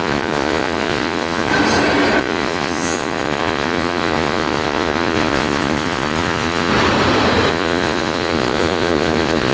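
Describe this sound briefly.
Railway tank cars of a freight train rolling past: a steady rumble of steel wheels on rail.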